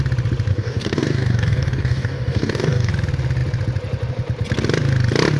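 Yamaha LC135 (Jupiter MX135) motorcycle running an FZ150 single-cylinder four-stroke engine block through an SHM aftermarket exhaust: idling and revved in several short throttle blips, each falling back toward idle, getting louder toward the end.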